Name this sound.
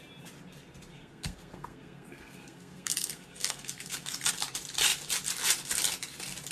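card pack wrapper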